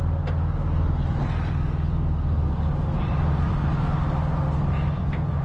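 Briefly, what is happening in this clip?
Steady low drone of an idling diesel truck engine.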